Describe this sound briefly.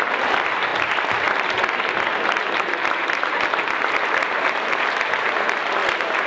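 Large audience applauding, starting abruptly and continuing steadily.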